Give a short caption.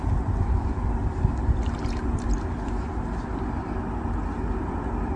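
Wind rumbling on the microphone.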